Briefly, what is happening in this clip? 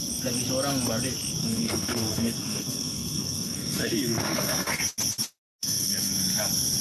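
Crickets chirping in a continuous high trill with a faster pulsing band above it, while faint voices talk at times in the background.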